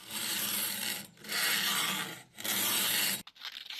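A file drawn along a clamped knife blade's edge in a sharpening jig: three long rasping strokes, each about a second long.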